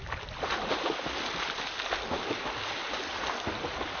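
Water splashing and churning in irregular bursts from a swimmer's freestyle arm strokes and kick in a pool lane.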